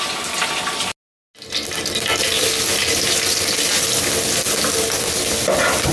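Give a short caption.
Chopped garlic sizzling in oil in a nonstick frying pan, with a steady hiss.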